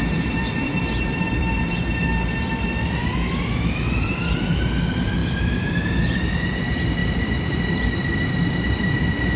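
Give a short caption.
M7 electric multiple-unit train pulling out of the station.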